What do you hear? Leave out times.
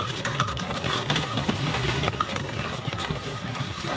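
Livestock truck's diesel engine rumbling low as it drives away.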